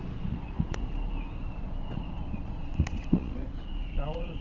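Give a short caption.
Distant fireworks: a few scattered pops.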